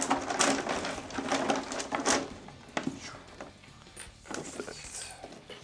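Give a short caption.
Paper entry slips tumbling and rustling inside a clear plastic drawing drum as it is spun by hand.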